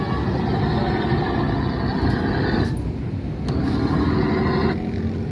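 Battery-powered LED ride-on car rolling over brick paving, a steady rumble and rattle that dips briefly about two and a half seconds in.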